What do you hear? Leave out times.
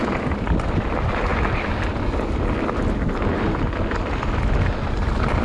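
Wind buffeting the microphone of a handlebar-mounted action camera, with a mountain bike's tyres crunching over gravel singletrack and the bike rattling over the rough ground.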